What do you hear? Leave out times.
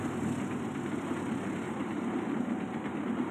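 Argo Parahyangan passenger train passing over a level crossing.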